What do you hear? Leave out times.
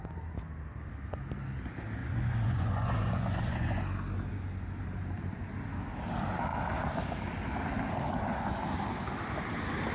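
Road traffic passing: vehicles going by one after another, each a rising and falling swell of engine and tyre noise.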